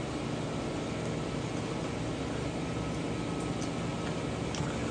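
Steady background hum and hiss, with a few faint clicks of wooden chopsticks against a ceramic bowl.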